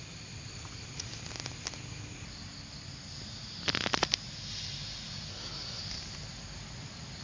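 Forest ambience with a steady high insect hum, broken about four seconds in by a quick run of five or so sharp clicks or crackles, with a few fainter clicks earlier.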